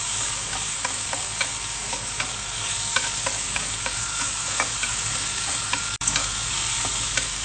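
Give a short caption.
Beef and sliced onion sizzling in a hot stone-coated frying pan, with wooden chopsticks stirring and tapping in short clicks.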